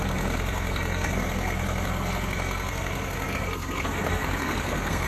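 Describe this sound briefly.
Diesel engine of a Komatsu D20P bulldozer running steadily.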